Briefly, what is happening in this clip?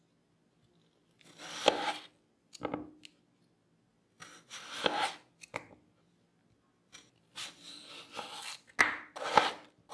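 Chef's knife cutting peeled raw potatoes on an end-grain wooden cutting board: crisp slices through the potato, each ending in a knock of the blade on the wood.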